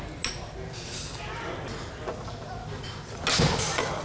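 Golf clubs knocking in a store rack as one is handled and pulled out: a sharp click about half a second in and a louder clatter near the end, over a low steady room hum.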